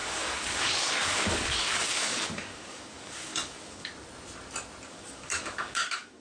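Hands handling a portable gas canister stove, with small metal clicks, then a sharp loud click about five and a half seconds in as the burner is lit, followed by the steady hiss of the gas flame.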